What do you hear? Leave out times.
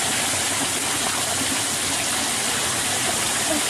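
Small waterfall pouring steadily off a rock ledge onto rock and into a shallow pool: a loud, even rush of water.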